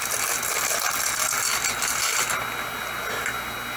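Packaging of a small miniature being opened by hand: a run of quick crackling and rustling for about two and a half seconds, then quieter, with a single small click shortly before the end.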